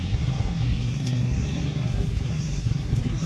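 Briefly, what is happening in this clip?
Outdoor ambience.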